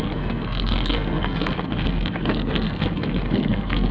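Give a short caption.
Mountain bike riding over a rocky dirt trail, heard through a camera mounted on the handlebars: a steady rush of tyre and trail noise with frequent small clicks and rattles from the bike.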